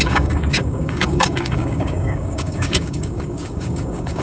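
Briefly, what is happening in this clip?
Scattered metal clicks and clinks of bolts and tools handled against the steel chamber of an offset smoker during assembly.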